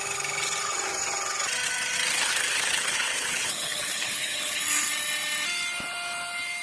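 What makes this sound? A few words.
branch shredder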